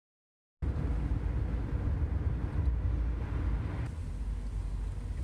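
Steady road and engine rumble inside a moving car's cabin, cutting in about a second in after a moment of dead silence; the hiss eases slightly a few seconds later.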